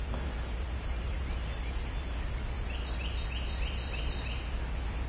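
Steady high-pitched insect chorus, crickets, with a short run of about six quick falling calls in the middle.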